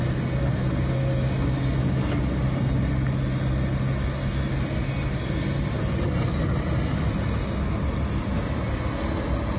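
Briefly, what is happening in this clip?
Kobelco SK140 excavator's diesel engine running steadily under hydraulic load as the machine dumps, swings and digs.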